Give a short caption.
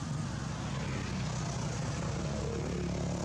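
A motor vehicle running on the road.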